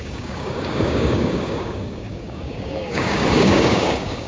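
Small waves breaking and washing up the sand at the water's edge, swelling twice, with wind rumbling on the microphone.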